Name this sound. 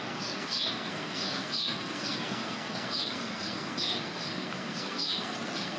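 bird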